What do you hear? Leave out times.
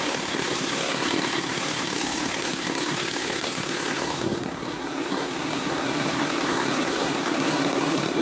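Nissan TD27ETi four-cylinder turbo diesel idling steadily.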